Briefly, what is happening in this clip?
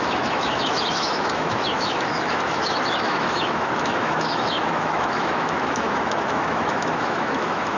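Small birds chirping, many short high calls in quick flurries, over a steady background rush.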